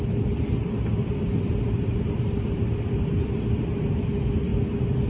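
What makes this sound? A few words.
rumble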